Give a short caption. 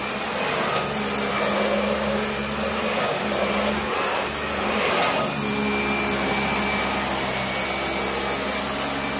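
A Dyson vacuum cleaner runs steadily with a high whine. Its motorised brush head is pushed back and forth over thick carpet, and the loudness swells and dips a little with each stroke. A few faint crackles are heard as grit is sucked up.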